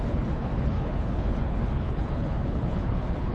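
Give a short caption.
Busy city street ambience: a steady low rumble of traffic, with people's voices in the background.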